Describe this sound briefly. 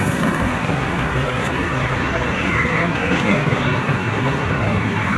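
Outdoor street ambience: steady distant traffic rumble.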